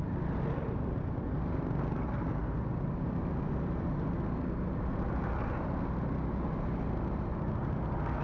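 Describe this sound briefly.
Motorcycle engine running steadily while riding along, with heavy wind noise on the camera microphone.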